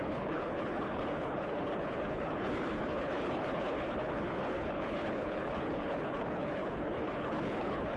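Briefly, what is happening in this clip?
Moscow Metro 81-717.5 'Nomernoy' subway car running through a tunnel, heard from inside the car: loud, steady running noise of the wheels and running gear, unbroken throughout.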